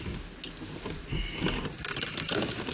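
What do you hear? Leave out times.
Scattered knocks and clicks on a plastic fishing kayak while a small shark is handled on deck.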